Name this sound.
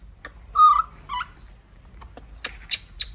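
monkey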